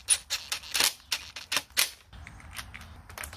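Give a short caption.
Cordless impact driver driving down the bolts that hold the fan shroud to a radiator, in short bursts.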